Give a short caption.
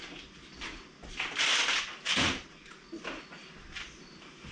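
Refrigerator door opened and shut, with knocks and rustles of things being moved on its shelves.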